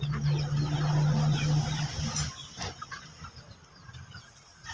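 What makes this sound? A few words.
chicken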